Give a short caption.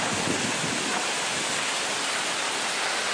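Waterfall swollen by thunderstorm runoff, a loud steady rush of falling water splashing down onto rocks and a pool.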